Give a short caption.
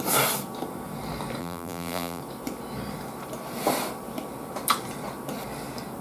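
A person chewing and eating grilled eel (unagi), soft wet mouth sounds with chopsticks clicking against the plate now and then, and a few louder brief mouth noises.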